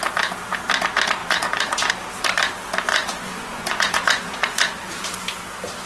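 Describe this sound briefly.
Flour poured in a thin trickle from a paper bag into a stainless steel bowl on a kitchen scale.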